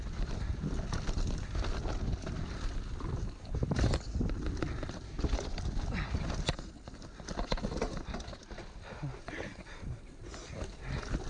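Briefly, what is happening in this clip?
Mountain bike descending a dirt forest trail at speed: tyres running over loose dirt and roots, with a steady stream of sharp clattering knocks from the chain and frame over the bumps and a heavy low rumble.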